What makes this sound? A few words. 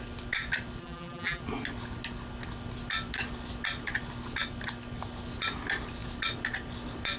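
hard drive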